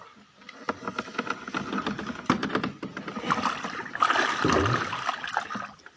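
Water splashing and trickling at a net fish trap, a patter of many small drips and splashes that grows fuller about three and a half seconds in and dies away shortly before the end.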